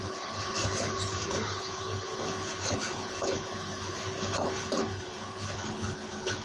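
Kitchen knife slicing a raw potato into fry strips on a wooden cutting board: faint, irregular taps of the blade meeting the board, the loudest about four and a half seconds in, over a faint steady hum.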